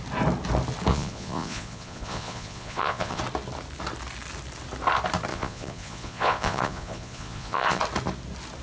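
Soapy sponge squeezed and kneaded in a sink full of shaving-cream lather: faint wet squishes and crackling foam every second or two, with a couple of sharper clicks.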